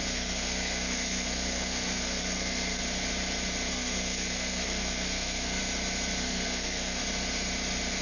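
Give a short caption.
Steady motor drone of a spray-painting air supply, with the hiss of an HVLP spray gun laying a coat of clear on the panel. The sound is unbroken and even, with a fast low pulsing under it and a thin high whine above.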